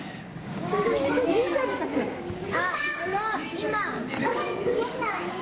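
Several children's voices chattering and calling out at once, high-pitched and overlapping.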